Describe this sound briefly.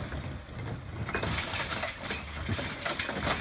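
Automated side-loader garbage truck at work: the diesel engine runs loud while the hydraulic arm lifts and empties a cart.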